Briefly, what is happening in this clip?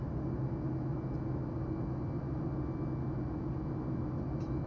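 Steady cabin noise of a Boeing 737 MAX in flight, heard from a window seat beside the wing: the drone of its CFM LEAP-1B engines mixed with the rush of air past the fuselage, with a faint steady high tone over it.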